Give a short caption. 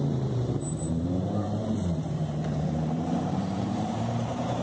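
Sports car engines revving hard, the pitch climbing and dropping several times in quick succession.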